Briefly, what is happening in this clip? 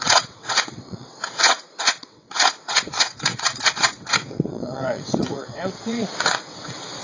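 Metallic clicks and clacks from a UTS-15 bullpup pump shotgun's action being worked by hand.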